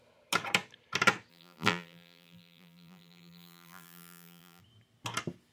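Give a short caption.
13 mm wrench tightening acorn nuts on a backrest bracket: scattered sharp metal clicks and knocks.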